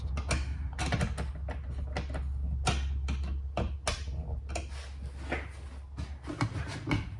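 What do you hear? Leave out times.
Small metallic clicks and light rattles of gauge brackets, nuts and a screwdriver against an aluminum instrument panel as the gauges are fitted and secured.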